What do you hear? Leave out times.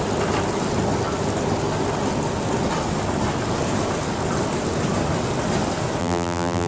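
Pillow-type flow-wrapping packaging machine running steadily: continuous mechanical noise with a faint steady hum.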